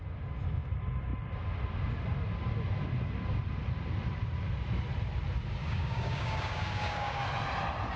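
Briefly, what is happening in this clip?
Boeing 777's GE90 turbofan engines at takeoff thrust as the airliner accelerates along the runway: a loud, steady jet rumble with a fan whine.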